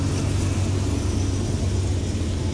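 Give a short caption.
Diesel-electric freight locomotives approaching and passing, their engines running with a steady low drone.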